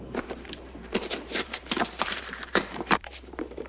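A pencil scrawling a signature on paper: an irregular run of short, faint scratching strokes.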